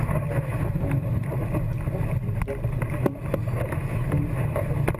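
Steady low rumble of wind buffeting and breaking surf on the microphone of a camera fixed to a sit-on-top kayak riding through waves.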